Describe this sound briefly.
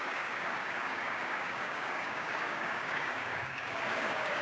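A large audience of several hundred people applauding steadily.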